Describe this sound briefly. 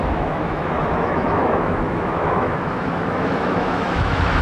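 Airbus A330-300's Rolls-Royce Trent 700 turbofans at climb power just after takeoff, passing overhead.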